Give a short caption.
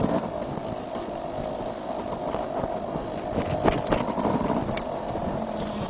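Suzuki RM250 single-cylinder two-stroke motocross engine, heard on board, revving up and down as the bike is ridden hard, with scattered sharp knocks.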